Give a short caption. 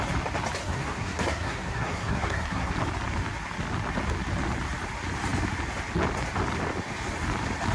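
Wind rushing over a phone's microphone held out of a fast-moving passenger train, over the rumble of the wheels on the track.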